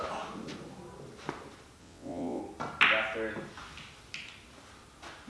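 Sharp isolated clicks of a cue tip and pool balls striking one another on a pool table during a shot, a handful spread over a few seconds. Voices in the room in the middle are louder than the clicks.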